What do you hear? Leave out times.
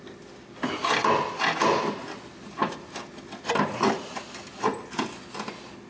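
Irregular metallic clinks, clanks and scrapes of parts and tools as a bolt is worked into a toe adjuster arm on a car's rear suspension, some single and some in quick clusters.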